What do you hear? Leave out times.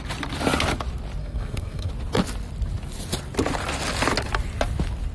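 Handling noise on a handheld phone's microphone: scattered rustles and clicks.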